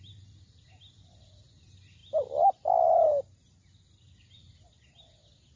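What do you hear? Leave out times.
Spotted dove cooing.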